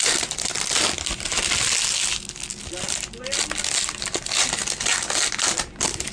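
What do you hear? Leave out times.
Trading-card pack wrappers being torn open and crinkled by hand as the cards are pulled out and handled, in repeated irregular bursts of crackling.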